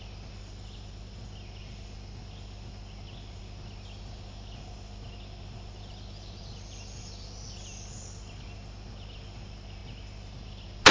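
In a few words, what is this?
shotgun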